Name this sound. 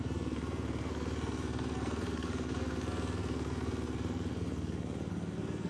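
dirt bike engine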